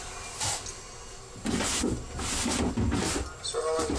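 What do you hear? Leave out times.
Indistinct voices murmuring, mixed with the rustling and clatter of paper and plastic transfer sheets being handled and peeled on a counter.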